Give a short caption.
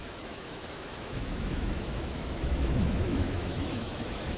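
Steady rain.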